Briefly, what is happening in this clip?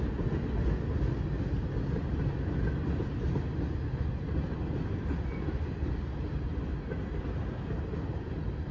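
Freight train cars rolling past at close range.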